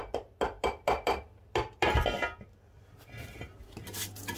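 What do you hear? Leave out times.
A quick run of sharp metal clicks and a ringing clink as the bell-housing bolts are handled.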